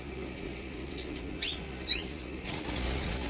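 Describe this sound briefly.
Caged finches.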